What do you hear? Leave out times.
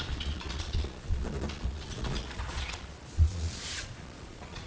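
Pens scratching on paper as documents are signed.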